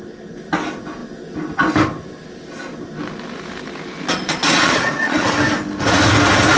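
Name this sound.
hole saw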